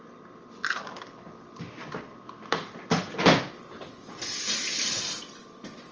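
A few knocks and clatters, then a kitchen tap runs for about a second, a short steady rush of water.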